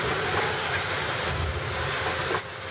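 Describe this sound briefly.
Drip coffee bag packing machine running.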